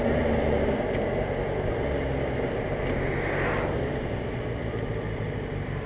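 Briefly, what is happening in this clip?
Motorcycle engine running under way, heard from the rider's seat over road noise.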